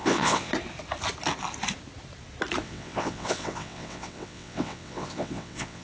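Scissors snipping at a toy's cardboard-and-plastic packaging: a run of irregular clicks and snips, closest together in the first half-second, then sparser.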